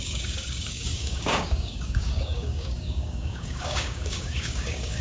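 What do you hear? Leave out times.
Water from a garden hose trickling and splashing into a metal bowl as leafy greens are rinsed by hand, with small clicks of the bowl and leaves.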